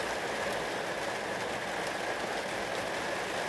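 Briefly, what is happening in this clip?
Rain falling onto glass: a steady, even rush with occasional faint ticks of single drops.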